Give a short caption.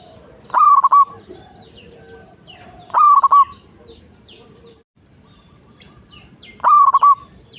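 Zebra dove (perkutut) cooing.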